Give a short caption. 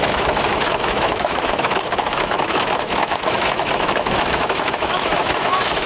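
Quarter-size hail and rain hitting a storm-chase vehicle's body and windows from inside the cab: a dense, steady rattle of sharp hits over a rain hiss.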